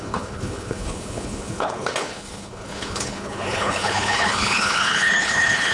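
Electric stand mixer's motor driving a pasta roller attachment: switched on about three and a half seconds in, its whine rises in pitch for about two seconds, then holds steady at full speed. Before it, a few sharp knocks from the dough being flattened by hand.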